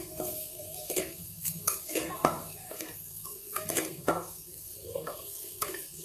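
Wooden spatula scraping and knocking irregularly against a kadhai while chopped onions and bay leaves are stirred and sautéed in oil, with a faint sizzle.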